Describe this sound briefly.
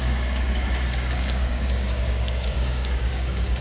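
Steady low rumble of an engine running nearby.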